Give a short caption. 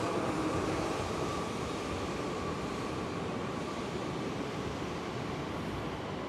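E5 series Shinkansen train rolling slowly along the platform as it pulls in, a steady running hum with a few faint held tones that eases gradually as it slows.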